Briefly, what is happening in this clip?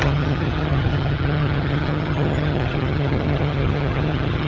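City road traffic, with double-decker buses and cars, making a steady low rumble.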